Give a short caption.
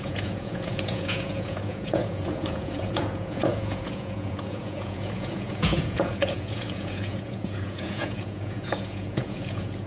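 Four eggs being stirred in a bowl with a utensil: a soft scraping stir with scattered clinks and taps of the utensil against the bowl, over a steady low hum.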